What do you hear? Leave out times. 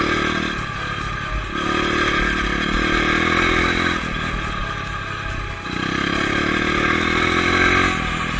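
Dirt bike engine running under way, its pitch rising and dropping back several times as the throttle is opened and eased off.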